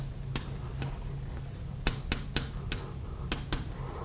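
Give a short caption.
Chalk writing on a blackboard: faint, irregular taps and short scratches as the chalk strikes and drags across the board.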